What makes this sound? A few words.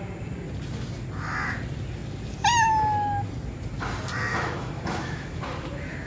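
cat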